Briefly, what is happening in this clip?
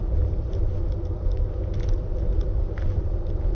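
Wind buffeting a small action-camera microphone, heard as a steady, unsettled low rumble, with a faint steady hum underneath and a few light ticks.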